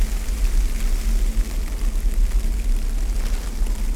sonopoetic path, Maribor, Slovenia - walking poem
snow, walk, spoken words, soreness and redness